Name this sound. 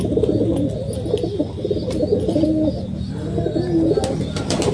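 pigeon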